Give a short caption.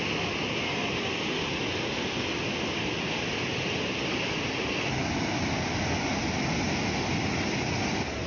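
Panimur Falls on the Kopili River: white water rushing through rapids and pouring over rock ledges, a steady, unbroken roar of water.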